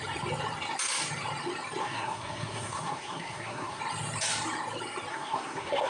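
Tie-down strap buckle being worked while a mower is strapped to a trailer: two sharp clacks about three seconds apart, over a steady low hum.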